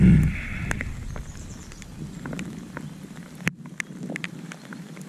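A man clears his throat, then irregular light ticks of raindrops hitting the head-mounted camera over a faint hiss of rain.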